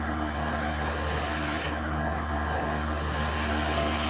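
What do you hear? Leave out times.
Iseki compact four-wheel tractor's diesel engine running steadily under load while it pulls a rear rotary tiller through a flooded rice paddy.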